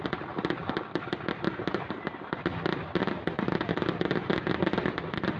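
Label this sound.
fireworks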